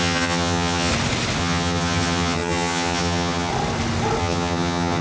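A car's engine running steadily, a low hum under a wash of noise, with a sharp knock near the end.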